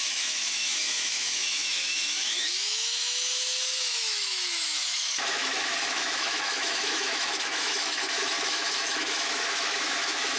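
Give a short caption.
Angle grinder with a cut-off wheel cutting through the truck's exhaust pipe, the motor's whine sagging and recovering again and again as the wheel bites.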